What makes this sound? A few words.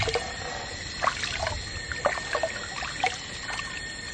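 gold panning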